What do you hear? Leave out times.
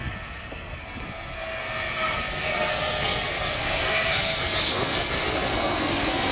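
Twin-engine widebody jet airliner on final approach with its landing gear down, its engines and airframe passing low overhead.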